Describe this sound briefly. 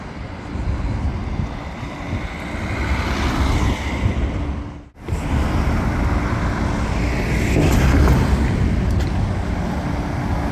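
Cars driving off a ferry ramp close by: engines and tyres running over a steady low hum, with a few sharp clunks as wheels cross the steel ramp plates.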